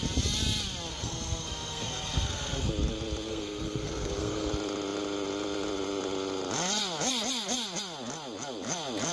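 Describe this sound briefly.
A .21 nitro engine in an RC car, a Dynamite Platinum 21XP SH 8-port on a tuned pipe, running hard.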